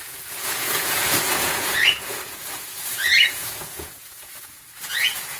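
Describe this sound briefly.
Wood-shaving cage litter rustling as it is scooped up into a bag.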